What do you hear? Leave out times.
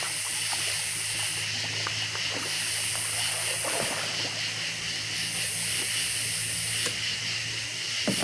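Night insects calling.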